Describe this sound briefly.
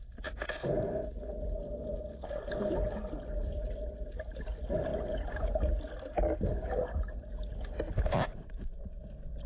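Sea water gurgling and sloshing around the camera during a snorkel dive, a continuous uneven wash with scattered short knocks and clicks.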